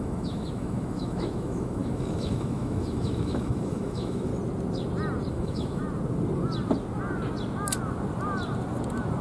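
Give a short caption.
Birds calling over a steady low background noise.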